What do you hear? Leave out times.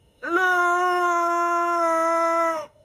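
A man's mock elk call through cupped hands.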